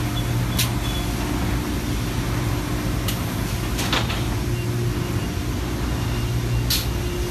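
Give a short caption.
Roller conveyor line and surrounding factory machinery running with a steady hum, with occasional sharp clicks and knocks.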